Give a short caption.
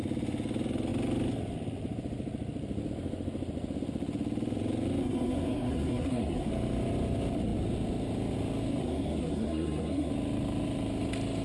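Off-road vehicle engine running under way, its pitch rising and falling again and again as the throttle is worked, with a brief knock or two.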